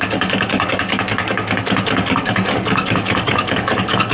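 A knife blade scraping spätzle dough off a wet wooden spätzle board in a quick, steady run of clicking strokes against the wood.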